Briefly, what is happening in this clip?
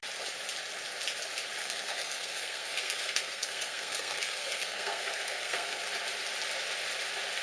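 Heavy downpour: a steady hiss of rain with many close drops ticking.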